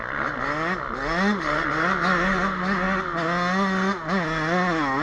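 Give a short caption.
Yamaha YZ125 two-stroke engine with an HGS expansion-chamber exhaust, ridden hard on a dirt trail. Its pitch rises and falls over and over as the throttle is opened and shut and the gears change.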